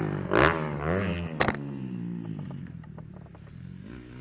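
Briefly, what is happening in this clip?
Motocross dirt bikes revving hard as they ride past on a dirt track, engine pitch climbing and dropping with throttle and gear changes, several passes growing loud and fading away.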